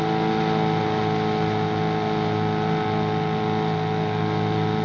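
Motorboat engine running steadily at one even pitch.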